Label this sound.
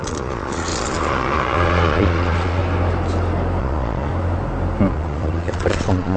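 engine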